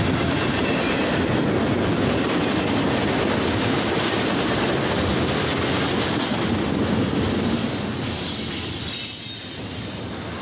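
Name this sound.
freight train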